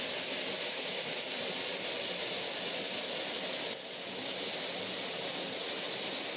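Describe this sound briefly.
Waterfall pouring over a rock ledge into a plunge pool.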